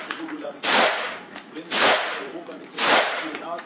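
SIG Sauer MCX semi-automatic rifle in .223 firing three shots, about one a second. Each loud crack rings out in the indoor range.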